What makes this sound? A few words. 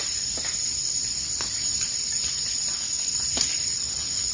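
pouring water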